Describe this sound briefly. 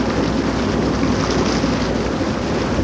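The 630-horsepower engine of the Sea Alert, an old tugboat, running steadily under way, mixed with wind on the microphone and water washing against the hull.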